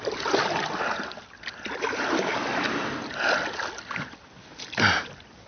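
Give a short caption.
Double-bladed kayak paddle strokes splashing in shallow river water as a kayak is paddled in to a sandy bank.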